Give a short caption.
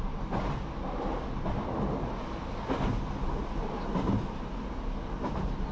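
Kyoto Tango Railway diesel railcar under way, heard from inside the cabin: the underfloor diesel engine drones steadily while the wheels clack over rail joints again and again.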